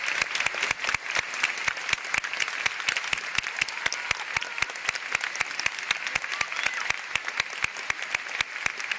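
Stadium crowd applauding, with many sharp individual claps standing out over a steady wash of clapping.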